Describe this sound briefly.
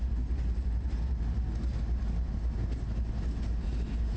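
Diesel-electric freight locomotives running past close by.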